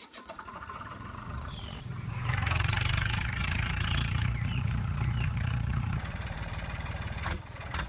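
Diesel tractor engine sound laid over the scene: it builds up, runs loud and steady for a few seconds, then drops to a quieter, uneven chugging about two thirds of the way through.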